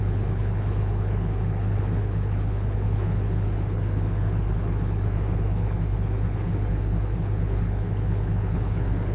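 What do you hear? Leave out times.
Car ferry's engines running with a steady low drone, heard from the open upper deck as the ship gets under way out of port.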